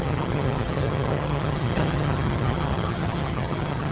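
Distant Airbus A321 airliner's CFM56 jet engines running, a steady low rumble with a faint high whine held throughout. A faint tick about two seconds in.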